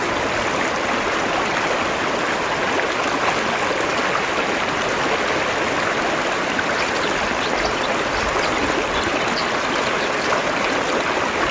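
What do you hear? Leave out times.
Shallow brook flowing over a rocky bed, a steady, even rush of running water.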